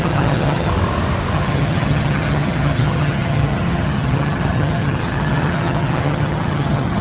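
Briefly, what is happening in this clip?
Steady rumble of street traffic, motorbikes and cars passing on the road, with no single vehicle standing out.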